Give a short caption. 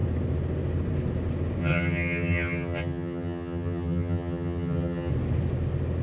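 Truck engine and tyre noise heard from inside the cab while driving on a rough paved road.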